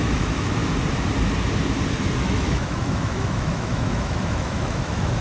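Steady rushing of white water pouring over the rock ledges and rapids of a waterfall, heavy in the low range. It turns a little duller about two and a half seconds in.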